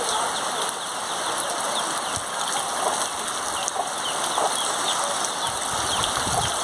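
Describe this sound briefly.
Heavy rain falling steadily.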